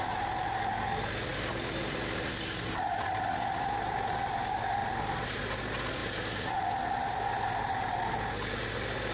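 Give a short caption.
Walk-behind power trowel's small gasoline engine running steadily under load as it finishes a concrete slab.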